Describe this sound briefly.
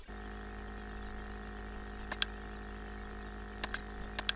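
Computer mouse button clicks, about six spread irregularly, each a quick press-and-release double click, over a faint steady electrical hum.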